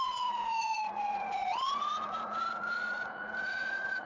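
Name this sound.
siren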